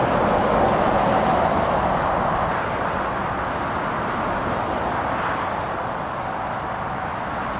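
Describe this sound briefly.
Steady road-traffic noise from lorries and cars passing on a busy dual carriageway: tyre noise and diesel engines, swelling and easing as vehicles go by.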